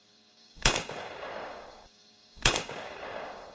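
Two gunshots about two seconds apart, the first about half a second in and the second near the end. Each is followed by about a second of rushing noise that cuts off suddenly.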